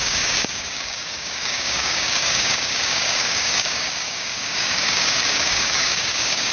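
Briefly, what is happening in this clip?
Hail and rain pelting pavement: a dense, steady hiss of hailstones hitting the ground.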